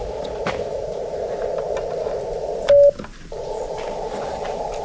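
mcHF QRP transceiver's receiver hiss from its speaker, steady and narrow, with one short Morse sidetone beep keyed from the paddle about three seconds in. The hiss drops out for about half a second right after the beep, with a few faint handling clicks.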